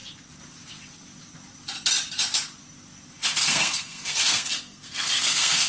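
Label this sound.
kitchenware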